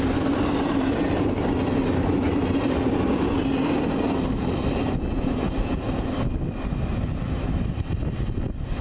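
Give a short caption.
Double-stack intermodal freight cars rolling past close by, their steel wheels running on the rails with a faint high wavering wheel squeal.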